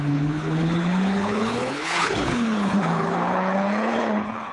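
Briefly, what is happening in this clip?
Porsche sports car driving past at speed.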